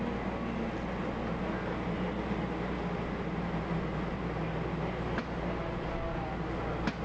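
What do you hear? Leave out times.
Fire apparatus running steadily under pump load: a low diesel engine drone with a faint steady high whine over a broad even rush.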